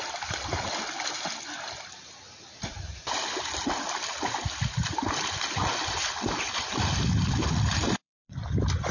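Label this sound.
swimming splashes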